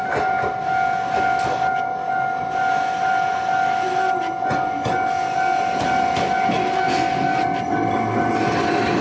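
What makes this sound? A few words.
streetcar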